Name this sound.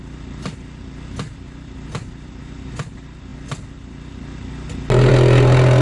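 nail gun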